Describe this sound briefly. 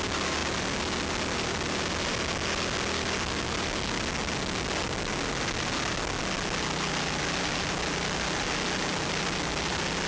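Go-kart engine running at race pace, loud and close to the onboard microphone. Its pitch wavers up and down as the kart accelerates and lifts through the corners, over a constant rushing noise.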